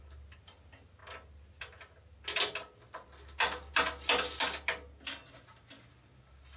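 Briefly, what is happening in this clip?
Irregular small clicks and taps of hard objects being handled.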